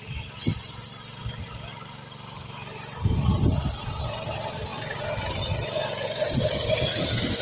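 Walk-behind-tractor engine of a homemade trike running, growing steadily louder over the second half, with wind buffeting the microphone in gusts.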